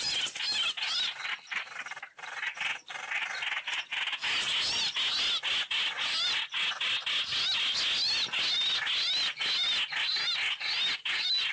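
Recorded bird calls, which the title gives as a bìm bịp (greater coucal) call file: loud, rapid, wavering squeals, broken by many short gaps.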